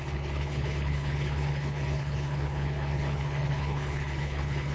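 Motor boat's engine running steadily under way at sea, a constant low hum with no change in speed.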